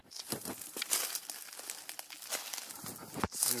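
Footsteps crunching and rustling through dry brush and leaf litter, an uneven run of crackles, with two sharp clicks, one just after the start and one shortly before the end.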